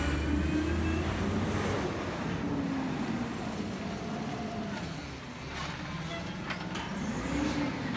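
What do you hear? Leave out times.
Automated side-loader garbage truck working its arm: the engine revs up and falls back over and over as the hydraulic arm grabs, lifts and tips the carts. Several sharp clanks come from the carts hitting the truck.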